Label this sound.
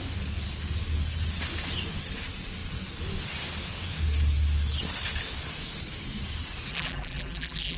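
spray can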